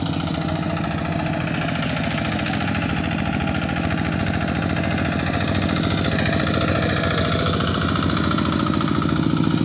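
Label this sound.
hand tractor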